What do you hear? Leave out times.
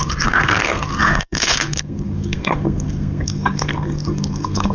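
Close-miked eating of sweets: biting and chewing.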